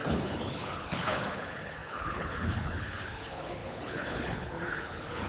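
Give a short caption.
MSB1 electric RC buggy running on a carpet track, its motor and drivetrain whining up and down with the throttle.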